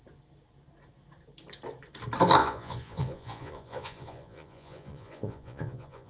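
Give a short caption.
Mouthwash being swished around inside closed, puffed-out cheeks.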